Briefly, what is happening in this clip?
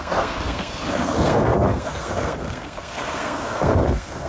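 Wind buffeting the microphone of a skier going downhill, with skis hissing and scraping over packed snow in repeated surges.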